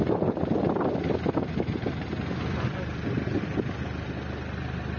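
Fishing boat's engine running with a steady low hum.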